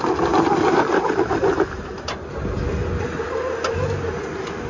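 A Jeep Wrangler's engine working as the Jeep crawls over bare slickrock. It is louder and rougher for about the first two seconds, then settles into a quieter low drone.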